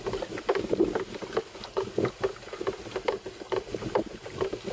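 Liquid splashing and sloshing inside a knapsack sprayer tank as the water and herbicide mix is stirred with a hose, in quick irregular splashes several times a second.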